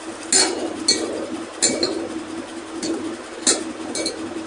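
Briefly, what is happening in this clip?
Close-up eating sounds: irregular crisp crunches and mouth clicks as fried papad and rice are eaten by hand, with light clinks of fingers on a steel plate. A steady low hum runs underneath.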